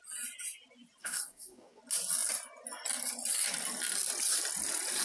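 Crackling rustle of dry grass and leaves. It starts suddenly about one and a half seconds in and goes on for about four seconds, after a few faint scattered ticks.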